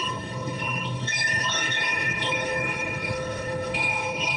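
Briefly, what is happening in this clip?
Koshi bamboo wind chime, the Air element, swung by hand so that its clapper strikes the tuned rods inside. They ring clear, crisp overlapping notes that hang on and die away slowly.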